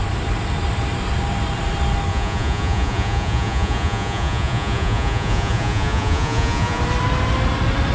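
JR Freight EF210 electric locomotive accelerating away with a heavy container train: its VVVF inverter whines in several tones that climb slowly in pitch, rising faster in the second half. Beneath it runs a steady low hum from the locomotive's cooling blowers and traction motors.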